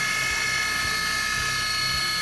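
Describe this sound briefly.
ProtoTrak DPM3 CNC mill spindle running at high speed with a steady high-pitched whine while its pointed engraving cutter cuts lettering into a metal bar.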